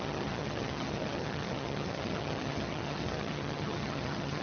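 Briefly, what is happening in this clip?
Water pouring over the Gorge Dam's concrete spillway.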